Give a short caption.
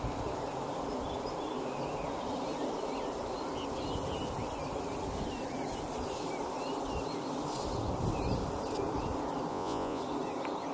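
Scattered short chirps of small birds calling in the background over a steady low background hum.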